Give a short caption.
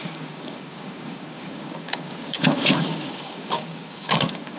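A spinning reel being wound, a steady pulsing whir.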